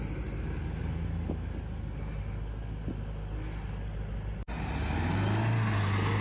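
Mahindra Thar 4x4 engine running steadily as the vehicle drives on sand. After a cut, it is closer and louder: the engine revs up to a peak and eases back over a rush of tyre and sand noise.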